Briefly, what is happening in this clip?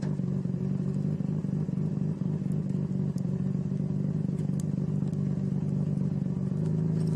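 Nissan Skyline GT-R R33's twin-turbo straight-six through an HKS Hi-Power exhaust.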